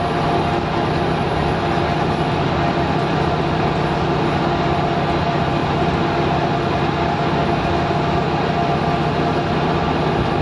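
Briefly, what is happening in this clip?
Scania L94UB Wright Solar single-deck bus, heard from inside the passenger saloon while on the move. Its nine-litre five-cylinder diesel drones steadily over road and tyre noise, with a steady whine running through it.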